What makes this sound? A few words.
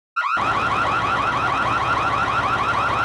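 car alarm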